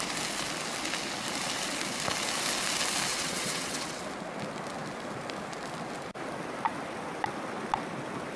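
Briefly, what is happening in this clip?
A stream of water pouring into a wok full of red chillies.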